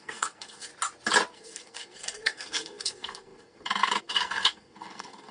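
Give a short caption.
Water running steadily from a kitchen tap.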